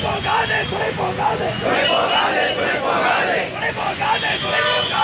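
A crowd of protesters chanting a slogan together, one short phrase repeated over and over in many voices.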